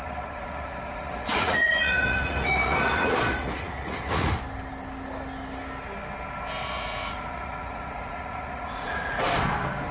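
Inside a JR West 221 series electric train car at a stop: hisses of air and a chime of several short tones, then a heavy thud about four seconds in as the sliding doors work. Another sharp hiss of air comes near the end.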